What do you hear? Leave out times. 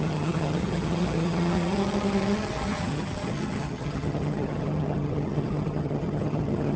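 Blade 350 QX3 quadcopter's four electric motors and propellers running in flight, a close, loud hum with a whine on top. Its pitch shifts up and down several times as the motors change speed.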